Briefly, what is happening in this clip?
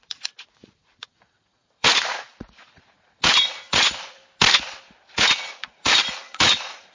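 Rapid gunfire.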